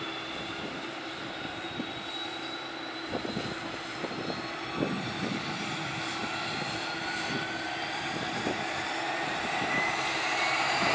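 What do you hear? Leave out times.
Turboprop engine of an ATR 72-600, a Pratt & Whitney PW127M, spooling up during engine start.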